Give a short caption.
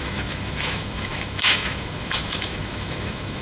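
Sharp metal clicks and taps of a steel rod and tool knocking against a small squared steel pommel block as it is fitted together by hand.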